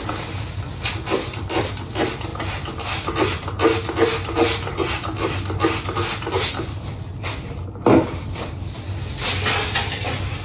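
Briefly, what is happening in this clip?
Handling noises at a table: scattered sharp knocks of items being set down.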